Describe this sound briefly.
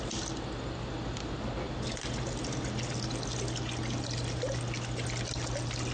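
Bottled spring water pouring into a metal pot of dried rose petals, a steady trickle splashing on the petals and the water already in the pot.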